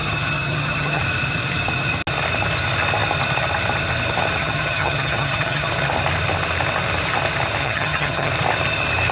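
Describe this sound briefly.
Whole chicken deep-frying in hot oil in a pan: steady bubbling and sizzling.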